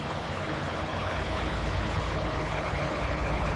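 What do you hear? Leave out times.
Heavy truck's diesel engine running in the street, its low rumble slowly getting louder as it comes closer.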